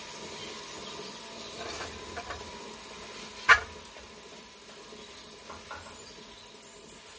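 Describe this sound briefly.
Alternator with a bad bearing spinning, a steady grinding rumble with a thin whine through it: the sound of a worn alternator bearing.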